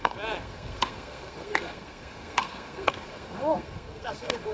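Wooden beach rackets hitting a small ball back and forth in a rally: sharp cracks, a little under a second apart.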